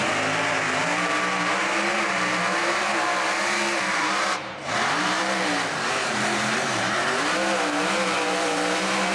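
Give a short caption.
Mini modified pulling tractor's engine at full throttle hauling the weight sled down the track.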